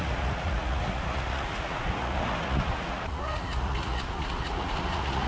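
Wind buffeting the microphone over waves washing onto a rocky shore: a steady rushing noise with a heavy, uneven low rumble.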